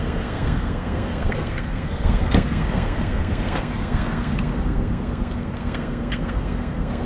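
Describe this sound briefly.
Wind buffeting the microphone, a steady low rumble.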